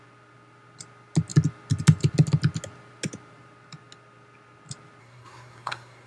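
Typing on a computer keyboard while a password is entered: a quick run of key clicks from about one to three and a half seconds in, then a few single clicks spaced out near the end.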